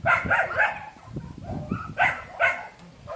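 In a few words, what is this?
dog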